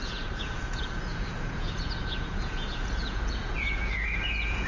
playground, Maybachufer, Berlin, Deutschland - playground ambience
no kids, no parents...
(Sony PCM D50 Primo EM172)
25 March 2020, 16:05